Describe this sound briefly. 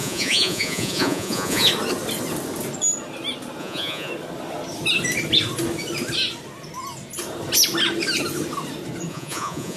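Bumper car ride running: a steady electric hum with many short, high, irregular squeaks and chirps over it.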